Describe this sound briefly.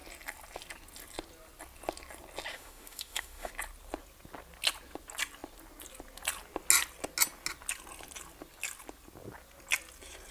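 Close-up eating sounds: a person sucking in Wai Wai instant noodles and chewing them.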